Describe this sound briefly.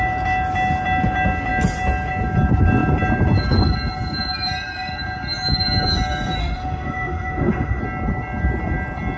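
Metra commuter train passing a grade crossing, over a steady crossing bell.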